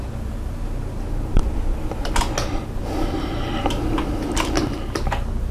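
Computer keyboard keys clicking in scattered presses: one sharp click about one and a half seconds in, a quick cluster of clicks just after, then a few single clicks.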